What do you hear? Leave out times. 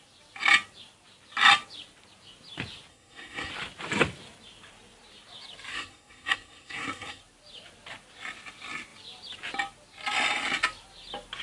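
Steel mason's trowel scraping and scooping cement mortar and tapping hollow clay bricks into place: an uneven string of clinks, scrapes and knocks.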